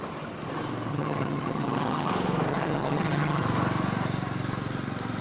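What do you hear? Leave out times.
A motor vehicle engine passing by.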